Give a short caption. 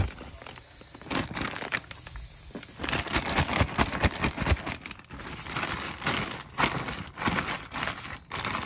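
Irregular crinkling and rustling, as of something being crumpled and handled.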